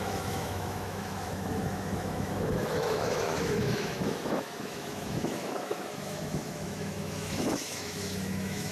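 Kubota DC70 rice combine harvester running, its diesel engine giving a steady drone, with a few sharp knocks from the machine in the second half.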